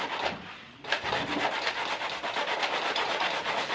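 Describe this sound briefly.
Fresh coconut flesh grated by hand on a flat metal grater: rapid rasping strokes.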